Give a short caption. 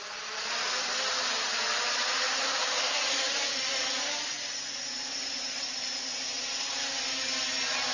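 Quadcopter's four electric motors and propellers buzzing.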